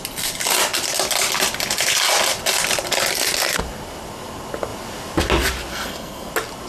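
Thin plastic packaging crinkling and rustling as it is handled, a dense crackle lasting about three seconds, then a soft thump about five seconds in and a single sharp click near the end.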